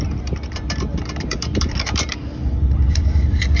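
Long screwdriver scraping and clicking against a Mazda Miata's front brake through the wheel spokes, picking out dirt and dust caked in the brake. Quick, irregular clicks over a low steady rumble.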